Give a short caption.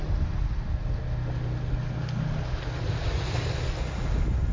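Wind buffeting the microphone and sea waves washing over breakwater rocks.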